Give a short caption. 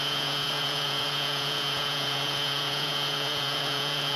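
The SH PT21-P3 3.48 cc nitro glow engine of a 1/8-scale RC buggy, revving up and easing off again and again.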